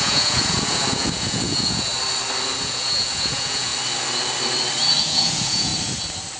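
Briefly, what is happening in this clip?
HJ450 quadcopter's four Emax 2212 980KV brushless motors spinning 10x4.5 propellers as it takes off and climbs away: a steady high-pitched whine over a rough low rumble.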